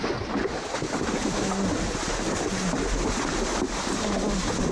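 Horse moving at speed along a wooded trail, heard from the rider's camera: a steady rush of wind on the microphone over a dense clatter of hoofbeats, tack and brushing vegetation.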